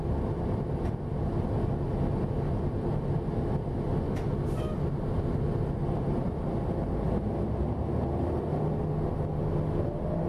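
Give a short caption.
Third-generation New York City Transit bus 3996 running on the road, heard from on board: a steady rumble of engine and road noise.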